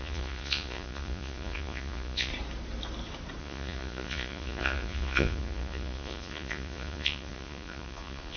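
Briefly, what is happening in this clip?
A person chewing mouthfuls of fish and rice, with scattered soft clicks and smacks of the mouth.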